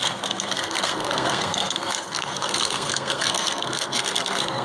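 Plastic courier mailer crinkling and rustling in the hands as it is cut open with a snap-off utility knife: a dense, continuous run of crackles.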